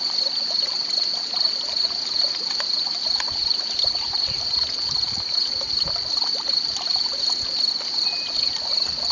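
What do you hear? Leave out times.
Crickets chirping in the grass: a continuous high-pitched insect trill with a fast, even pulse, joined now and then by low rumbles.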